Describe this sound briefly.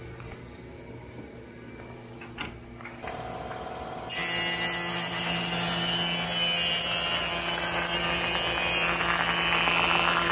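Jointer-planer with a helical cutterhead.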